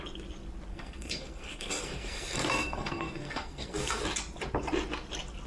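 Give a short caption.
Close-miked eating: crunchy bites into cucumber-pepper kimchi and chewing of braised beef, with a steady stream of small clicks and mouth smacks.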